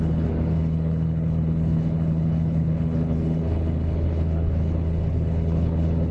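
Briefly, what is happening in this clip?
Piper Cherokee 180's four-cylinder piston engine and propeller running steadily at high power, heard inside the cabin during the takeoff run and climb-out.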